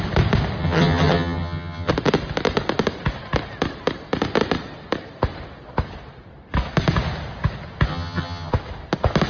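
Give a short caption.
Fireworks finale barrage: many aerial shells bursting in rapid, overlapping succession with booms and crackling.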